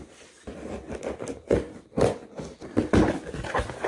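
A knife slicing through the packing tape on a cardboard shipping box, then the cardboard flaps being pulled open, heard as a few irregular scraping, tearing strokes.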